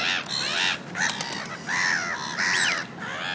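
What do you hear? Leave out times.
Birds calling.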